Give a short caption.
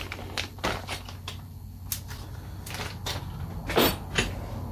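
Clear plastic zip bag rustling and crinkling as it is handled, with scattered short clicks and taps.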